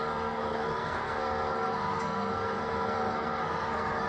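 A steady machine hum, several fixed tones over a low rumble, holding level throughout.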